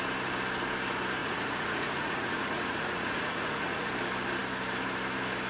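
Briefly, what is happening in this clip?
Electric woodworking machine running steadily while a board is fed past its cutter, held down by a manual hold-down jig.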